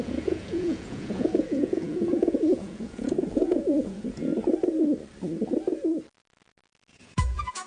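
Pigeons cooing, call after call, until the sound cuts off abruptly about five and a half seconds in. A hip-hop beat with heavy kick drums starts just before the end.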